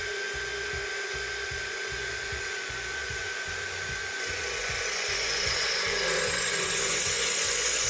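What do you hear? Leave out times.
Power drill fitted with a Zest Z-HT7P all-purpose bullet-point bit, grinding a hole into porcelain tile. It makes a steady motor whine at an unchanging speed over a scraping grind.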